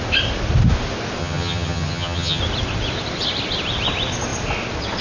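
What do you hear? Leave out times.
Small songbirds chirping and calling back and forth in short, scattered calls.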